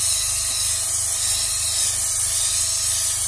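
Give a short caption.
Tamiya wide-trigger airbrush spraying thinned paint at about 20 psi: a steady hiss of air and paint.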